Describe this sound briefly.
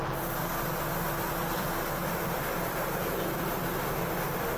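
Commercial gas wok burner running with a steady rushing noise over the hum of a kitchen exhaust fan.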